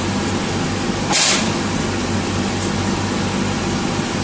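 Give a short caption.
Water at a rolling boil in a wide frying pan, bubbling over a steady low hum.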